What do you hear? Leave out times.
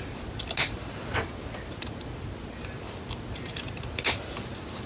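Small scissors snipping along the outline of thin fabric.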